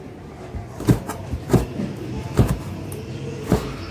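Sharp clicks and knocks from a small child eating with a metal spoon close to the microphone, five in all, about a second apart.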